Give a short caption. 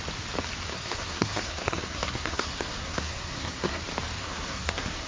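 Heavy rain falling steadily, with many close drops tapping sharply on an umbrella overhead.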